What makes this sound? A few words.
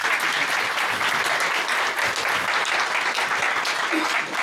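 applause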